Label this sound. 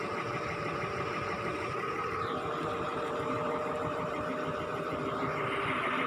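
crane engine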